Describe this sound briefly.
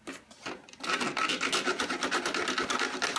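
Utility knife sawing through cardboard packaging in a box.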